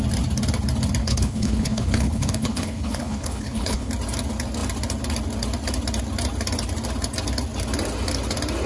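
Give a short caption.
Vintage drag-race gasser engines, a 1950s Corvette gasser and a Willys gasser, idling at the starting line with a loud, steady rumble.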